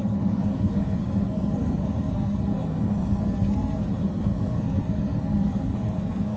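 Steady low rumbling hum of a running machine or appliance, unchanging throughout.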